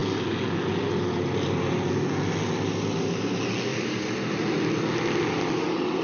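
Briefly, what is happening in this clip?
A field of stock cars racing around a dirt oval, many engines running together in a loud, continuous drone whose pitch wavers up and down as the cars come round and pass.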